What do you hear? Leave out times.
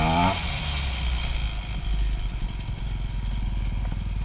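Honda CRF250 dirt bike's single-cylinder four-stroke engine through an HGS aftermarket exhaust, revving up and down while riding a rough trail, with clattering from the bike over the stones.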